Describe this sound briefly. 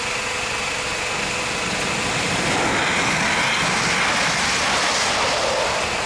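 A motor engine idling steadily, with a few fixed pitches.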